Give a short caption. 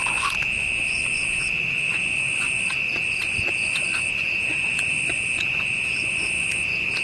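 Rainforest insects droning: one steady high-pitched whine.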